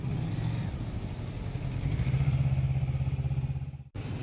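Motor vehicle engine running close by in street traffic: a steady, pulsing low rumble that swells louder in the middle and breaks off abruptly for a moment near the end.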